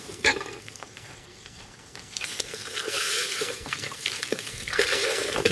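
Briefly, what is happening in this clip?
Food sizzling as it fries in a pan while it is stirred and scraped with a spoon, the scraping and sizzling coming in two long louder spells.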